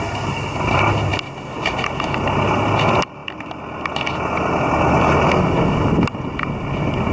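Wind buffeting the camera microphone, a steady rumble and hiss with small handling clicks. It breaks off abruptly about a second in, again near the middle, and again near the end, coming back each time.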